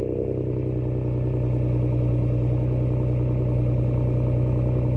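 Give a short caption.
2020 Ford Explorer ST's 3.0-litre twin-turbo V6 starting through a Thermal R&D 304 stainless steel exhaust.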